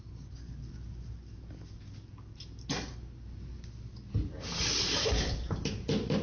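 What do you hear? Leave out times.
Manual toothbrush scrubbing teeth, faint through most of the stretch.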